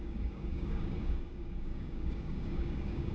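Boeing 737-800 taxiing, heard from inside the cabin: its CFM56 engines at taxi power and the rolling airframe make a steady low rumble.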